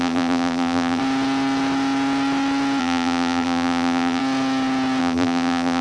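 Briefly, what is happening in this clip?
Propeller and motor of an MPx PC-6 Porter radio-controlled model airplane in flight, recorded right behind the spinning propeller: a loud, steady buzzing drone.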